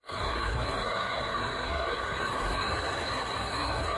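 Water gushing steadily from a pump outlet into a concrete channel, with a steady high whine running over the rushing noise.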